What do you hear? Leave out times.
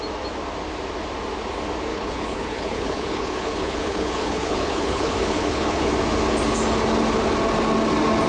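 DB class 241 diesel locomotive with its 16-cylinder engine running under power, approaching at the head of a freight train. Its drone grows steadily louder as it draws near.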